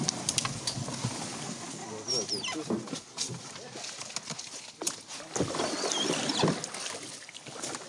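A canoe being worked through a channel choked with fallen branches and debris: scattered sharp knocks and cracks of wood against the hull and paddle, over voices talking. Loudest between about five and six and a half seconds in.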